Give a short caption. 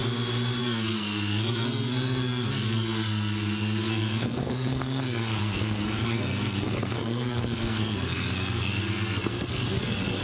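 Syma X6 quadcopter's electric motors and propellers buzzing in flight, heard close up from the camera on its body.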